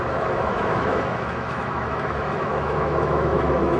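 Freeway traffic passing close by a car stopped on the shoulder: steady road noise, with a heavier low rumble swelling about two and a half seconds in as a vehicle goes past.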